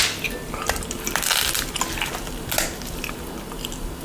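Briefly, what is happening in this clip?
Alaskan king crab leg shell being cracked apart by hand.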